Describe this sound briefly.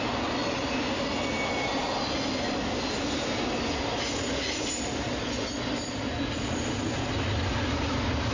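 Freight train cars rolling past: double-stack container cars and trailers on flatcars, making a steady, loud rumble and clatter of steel wheels on rail.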